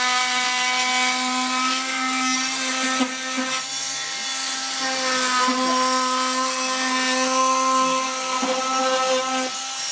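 Oscillating multi-tool cutting an opening in drywall: a steady high whine over a scraping hiss, cutting off just before the end.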